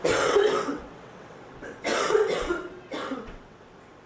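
A person coughing three times, two heavy coughs about two seconds apart and a shorter one just after the second.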